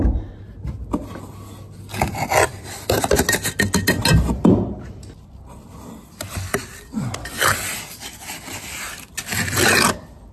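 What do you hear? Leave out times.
Trowel scraping wet sharp-sand mortar from a metal bucket and dropping dollops of it onto bricks, in a run of irregular scrapes and sudden knocks.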